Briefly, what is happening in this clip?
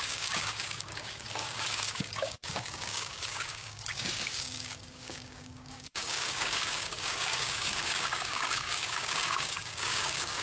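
Hands swishing leafy greens around in a stainless steel bowl of water: sloshing and trickling with occasional splashes and drips, breaking off abruptly a few times.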